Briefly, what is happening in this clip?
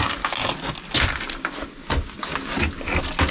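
Footsteps crunching and scraping over loose rubble and debris on an uneven floor, with irregular sharp clicks and clinks.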